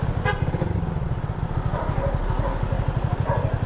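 Motorcycle with an open-pipe exhaust (no muffler) running under way, a loud, rapid low pulsing from the exhaust. A short higher-pitched tone sounds briefly about half a second in.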